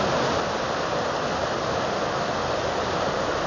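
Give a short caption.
The Beas river rushing over rocks through shallow rapids: a steady, unbroken sound of white water.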